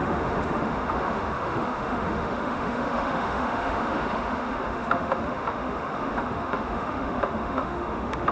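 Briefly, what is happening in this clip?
Bicycle riding on a road: steady tyre-on-road and wind noise.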